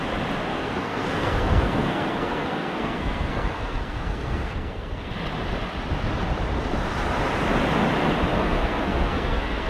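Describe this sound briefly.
Surf breaking and washing onto the beach, with wind rumbling on the microphone.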